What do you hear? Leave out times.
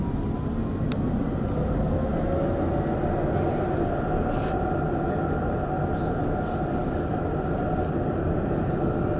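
Alstom Citadis 302 tram heard from inside while running: steady rumble of wheels on rails.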